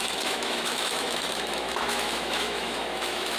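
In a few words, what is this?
shopping cart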